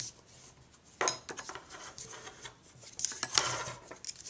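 Cardstock being folded and creased with a bone folder: a few short scraping, rustling rubs as the folder is drawn along the fold, with light taps of paper and tool on the work surface.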